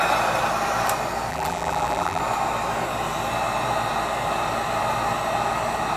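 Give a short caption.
Electric heat gun running steadily, a whirring blast of hot air with a faint whine, aimed at the gummed-up mechanism of a vintage sewing machine to soften old hardened oil and free a stuck lever.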